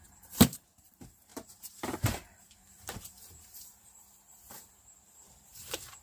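Firewood pieces being tossed and knocking as they land: a string of separate short wooden knocks and thumps at uneven intervals, the sharpest under a second in.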